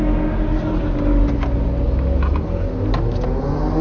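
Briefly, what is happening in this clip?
Porsche 718 Cayman's engine running at low speed, heard from inside the cabin.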